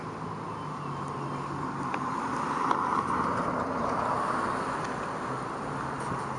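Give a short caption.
Street traffic.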